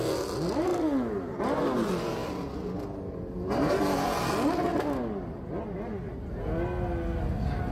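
An engine revved again and again, its pitch rising and falling about once a second, and held briefly at a higher pitch about six and a half seconds in.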